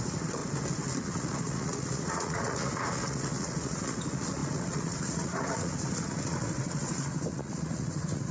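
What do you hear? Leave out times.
A fishing boat's engine runs steadily under a constant hiss of spraying and rushing water from the boat's spray system.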